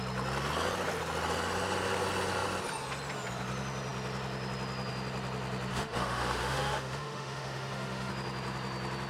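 Toyota Land Cruiser four-wheel drive engine running at low revs while crawling over rocks, its note shifting a couple of times with the throttle. A single sharp knock comes about six seconds in.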